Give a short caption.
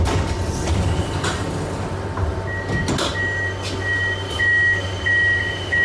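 Tram door warning beeper sounding as the doors close.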